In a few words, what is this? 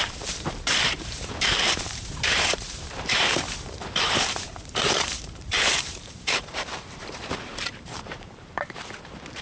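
snow shovel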